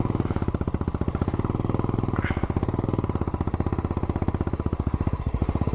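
Royal Enfield Classic single-cylinder motorcycle engine running at low, even revs with a rapid, regular exhaust beat, the bike being ridden slowly out through wet sand. The beat falters briefly about five and a half seconds in.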